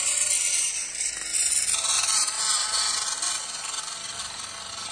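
Small radio-controlled toy pickup truck driving on rough concrete: a steady rasping noise of its small electric motor and gears, with the tyres grinding over grit. It is loudest about two seconds in as the truck passes close, then fades as it drives away.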